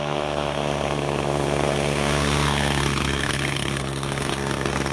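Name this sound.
ATV engine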